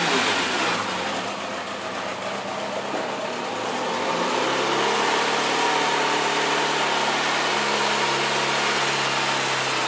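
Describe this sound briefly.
2009 Kawasaki ZX-6R's 599 cc inline-four engine running.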